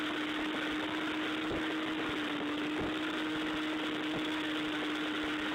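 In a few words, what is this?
motorcycle engine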